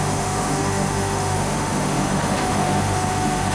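Refrigeration condensing unit running steadily: the compressor's mains hum with the condenser fan, a constant drone with a faint steady whine.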